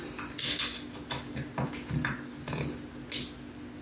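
About half a dozen faint, separate clicks and ticks of a screwdriver and small metal parts as the screws of a camera mount clamped to a rifle scope are tightened, the loudest a little over half a second in.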